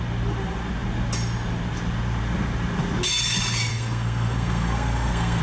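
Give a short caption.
CrossCountry Class 221 Super Voyager diesel multiple unit pulling into the platform and standing, its underfloor diesel engines running with a steady low hum. About seven short, sharp, high-pitched bursts of brake noise come through over the hum.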